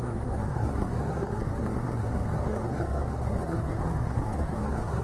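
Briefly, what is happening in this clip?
Leyland Titan PD2 double-decker bus under way, heard from the upper deck: its six-cylinder diesel engine and road and body noise make a steady low drone with no change in speed.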